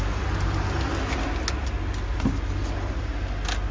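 Steady low rumble of an idling coach-bus engine heard from inside the cabin, with a few faint clicks and knocks.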